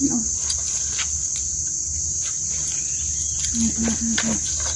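Steady, high-pitched chorus of tropical forest insects, with a few faint clicks.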